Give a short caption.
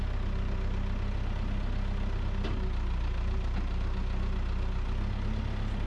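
Telehandler's diesel engine idling steadily with a deep, even hum.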